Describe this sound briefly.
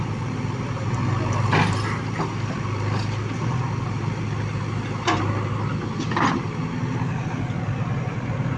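Diesel engines of two JCB 3DX Eco Xpert backhoe loaders running steadily while they dig and load soil, with a few short sharp knocks from the buckets at work.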